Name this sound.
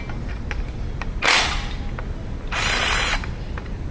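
impact wrench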